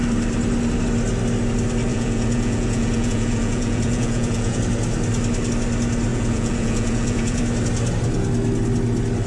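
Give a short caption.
John Deere combine harvester running, heard from inside its cab: a loud, steady engine and machinery drone with several steady hums.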